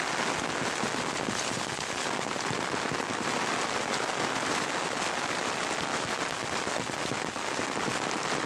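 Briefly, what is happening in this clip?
Steady rain falling, with many sharp drop hits on an umbrella held over the microphone.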